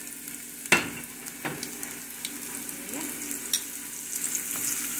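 Dried anchovies (dilis) sizzling as they fry in hot oil in a pot, the sizzle growing louder. A few sharp clicks, the loudest about a second in, come from metal tongs stirring the fish against the pot.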